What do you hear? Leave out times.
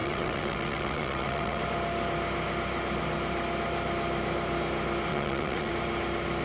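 John Deere compact utility tractor's diesel engine running steadily.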